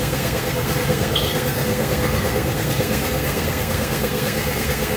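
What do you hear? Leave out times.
An engine idling steadily, a low even hum.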